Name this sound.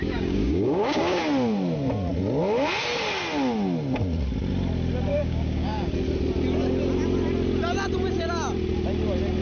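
motorcycle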